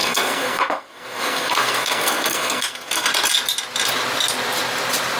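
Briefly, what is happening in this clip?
Scroll saw running.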